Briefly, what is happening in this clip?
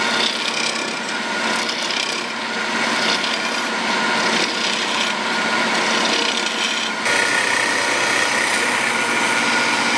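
Wood lathe running as a hand-held turning tool cuts and scrapes a spinning wood cylinder.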